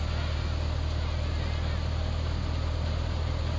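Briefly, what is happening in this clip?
Electric paddy thresher running steadily, a constant low hum from its motor under the rushing noise of the threshing drum.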